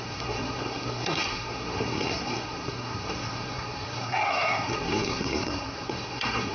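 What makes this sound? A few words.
slurping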